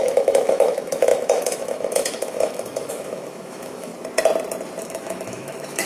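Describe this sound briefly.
A utensil scraping and clinking against a pan as thick white gravy is poured out of it into a gravy boat.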